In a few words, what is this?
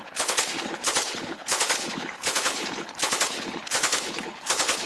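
machine gun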